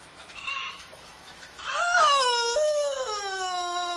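A young woman's long, drawn-out wailing cry, starting about two seconds in and sliding slowly down in pitch, with one break partway through.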